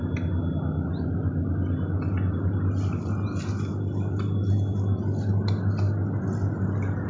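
Outdoor ambience: a steady low rumble with faint, scattered ticks and clicks over it.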